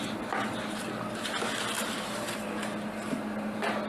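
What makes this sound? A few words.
plastic wrapping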